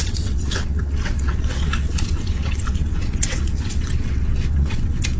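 A person chewing a mouthful of fast food close to the microphone: irregular small clicks and smacks of the mouth, over a steady low hum.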